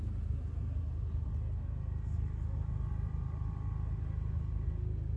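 Deep, steady bass rumble from a car's trunk-mounted subwoofers, played loud and cut off sharply above the low bass.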